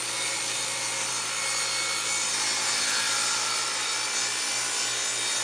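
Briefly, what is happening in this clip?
Bosch portable table saw running, its blade cutting a first kerf through a crosscut sled's base and MDF fence as the sled is pushed through.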